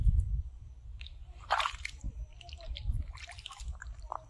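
Wet squishing as a soft white paste is worked in muddy hands and pressed onto plastic bottles, with a few short, sharper handling noises, the loudest nearly two seconds in, over a low rumble.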